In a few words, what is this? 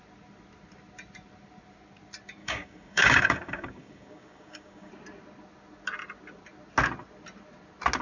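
computer parts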